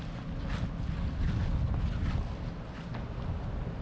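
Wind buffeting a handheld phone's microphone outdoors, a fluctuating low rumble, with faint footsteps about one every second underneath as the person filming walks.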